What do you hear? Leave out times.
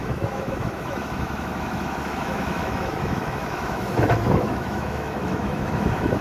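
Caterpillar E200B excavator's diesel engine running steadily while its steel tracks clank and knock irregularly as it crawls up the ramps onto a lowbed trailer.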